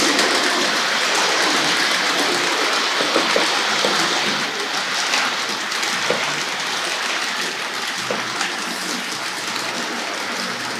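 Tri-ang Hornby M7 0-4-4 tank locomotive model running on the track with its coaches: a steady whirring rumble of motor and wheels, with a few light clicks as it runs over the rail joints and points.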